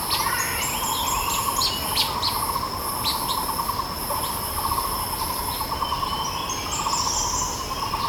Birds singing, Bird sounds
Zoom H2n MS+ XY
Yuchi Township, 華龍巷43號